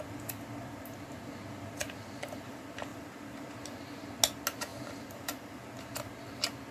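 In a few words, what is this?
small objects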